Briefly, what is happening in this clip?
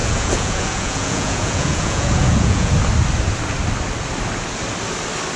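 Wind.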